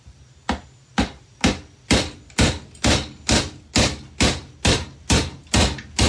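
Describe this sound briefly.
Repeated hammer blows striking a Bissell handheld vacuum cleaner.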